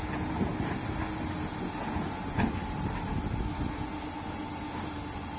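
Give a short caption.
Komatsu PC290LC hydraulic excavator running with a steady droning engine hum, broken by loud bursts of scraping and clattering as the bucket works through earth and broken concrete.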